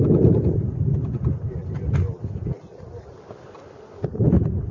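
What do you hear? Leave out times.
Wind buffeting the microphone in uneven gusts, a low rumble that swells and drops away, mixed with indistinct chatter of people nearby.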